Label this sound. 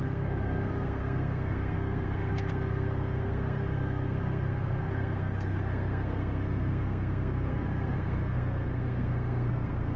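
UTV engine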